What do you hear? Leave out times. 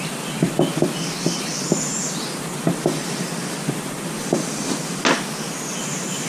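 Scattered light clicks and taps of small parts being handled as a rubber lip seal and a steel socket are worked against a plastic outboard water pump housing.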